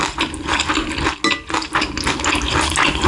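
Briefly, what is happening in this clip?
Close-miked eating: malatang noodles and broth slurped from chopsticks and a wooden spoon and chewed, a dense run of irregular smacking clicks.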